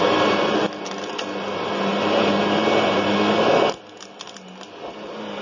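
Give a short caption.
Kirby direct-air upright vacuum cleaner running on high over carpet, a steady motor hum.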